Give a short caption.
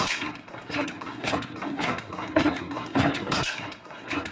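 Hot bulb stationary oil engine (Triumph/Invincible) running, its moving parts clattering in a rapid, even rhythm over a steady low hum.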